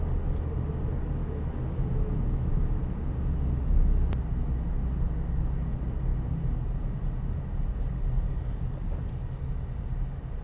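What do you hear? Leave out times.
Steady low rumble of engine and road noise inside the cabin of a Mazda2 with the 1.5-litre SKYACTIV-D four-cylinder turbodiesel, driving along.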